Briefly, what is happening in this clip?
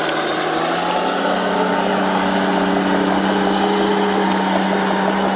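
Small crawler bulldozer's diesel engine running as the machine pushes soil with its blade.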